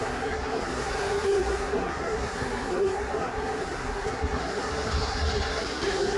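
Steady mechanical hum of an indoor ice rink's plant, with a low rumble and one held tone running through it.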